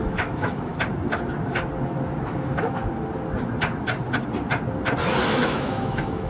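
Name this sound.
knife chopping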